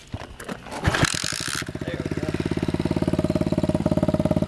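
Dirt bike engine with a homemade exhaust tip being started: a few knocks and clicks, then it catches about half a second in with a short burst and settles into a steady idle with fast, even exhaust pulses.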